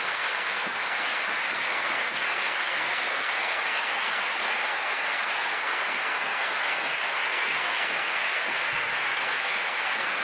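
Audience applauding steadily, a dense, unbroken clapping.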